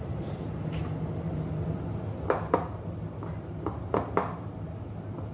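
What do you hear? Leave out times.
Metal spoon clinking against the side of a ceramic bowl while stirring thick brownie batter.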